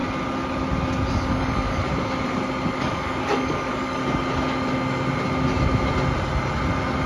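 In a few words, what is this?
garbage truck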